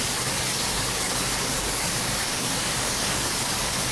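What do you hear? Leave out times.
Heavy rain falling in a steady, dense hiss.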